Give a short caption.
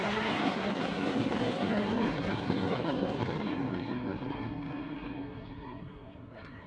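Twin-engine F-14 Tomcat jet fighter passing with afterburners lit: a loud roar that swells in with a falling pitch as it goes by, eases off.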